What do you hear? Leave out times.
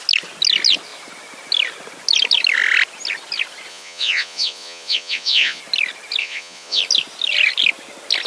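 Skylark calling: a run of short, hard chirps and rolling, buzzy 'prreet' and 'prit' notes, some in quick clusters.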